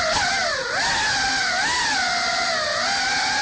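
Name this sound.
FPV drone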